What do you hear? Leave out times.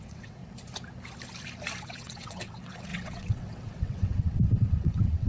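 Water splashing and trickling as a dog stands in a shallow foldable PVC pool and is handled in the water.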